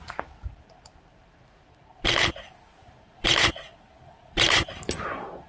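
A camera shutter clicking four times, about a second apart, as photos are taken.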